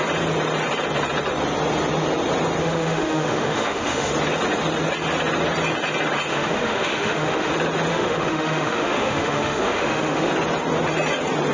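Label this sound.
drilling rig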